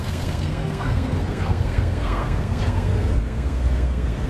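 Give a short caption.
Wind buffeting the microphone of a handheld camera outdoors.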